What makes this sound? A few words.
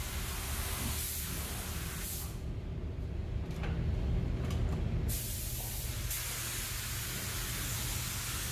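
spray gun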